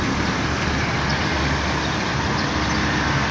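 Steady hum of distant road traffic, an even background noise with a faint low drone.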